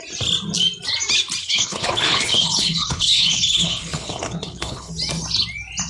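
Small birds chirping in quick, irregular calls, with scattered clicks and taps and a faint steady low hum underneath.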